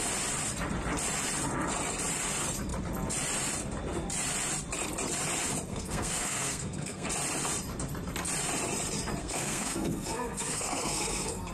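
Manual chain hoist being hauled hand over hand: chain rattling through the block and the ratchet clicking in repeated pulls about once a second, as it drags a heavy marine gearbox.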